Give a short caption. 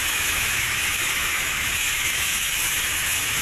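A protein pancake sizzles in a small non-stick frying pan on a gas burner.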